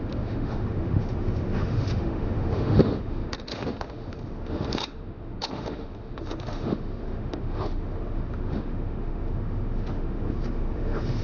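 A person eating crunchy marshmallow cereal: chewing and crunching, with the spoon clicking and scraping against a clear plastic bowl in short irregular sounds.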